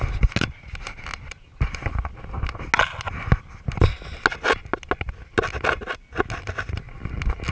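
Handling noise from a GoPro camera on a dog's back harness: fingers scraping and rubbing on the camera housing and harness, with many sharp clicks and knocks.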